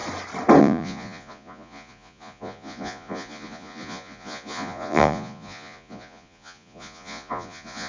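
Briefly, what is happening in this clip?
Skateboard practice on carpet: shoes scuffing and the board's wheels rolling and scraping on the carpet, broken by four thuds of the wooden deck landing, two of them much louder than the others.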